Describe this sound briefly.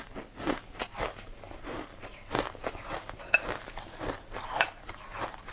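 Crunching and chewing of mouthfuls of purple crushed ice in quick irregular crackles, along with a plastic spoon scraping and scooping the ice in a glass bowl.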